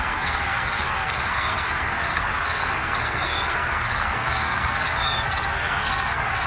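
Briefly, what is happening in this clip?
Outdoor field ambience: small birds singing, with many short repeated chirps and trills, over a steady low background hiss.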